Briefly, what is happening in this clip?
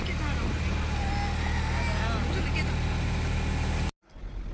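Road noise inside a moving car.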